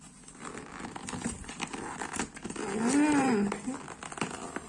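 A cardboard mailer being torn open along its perforated tear strip: cardboard crackling and tearing, with many short sharp clicks. A little after three seconds in, a brief hummed voice sound rises and falls, the loudest moment.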